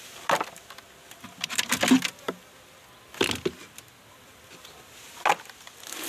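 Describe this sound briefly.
Wooden beehive frames and boxes knocking and clattering as they are handled.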